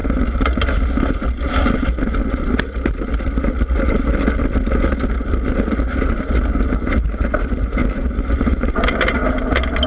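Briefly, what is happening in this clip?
Mountain bike rolling fast along a dirt and gravel trail, heard from a camera on the front suspension fork: a steady rumble of the front tyre on the ground mixed with wind on the microphone, with a few sharp knocks and rattles over bumps.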